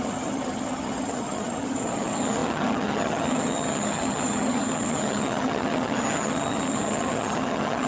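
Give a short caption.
N700 series Shinkansen train rolling into a station and slowing along the platform.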